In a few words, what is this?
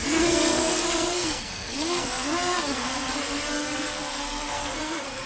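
drone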